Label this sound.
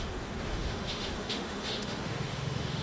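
bird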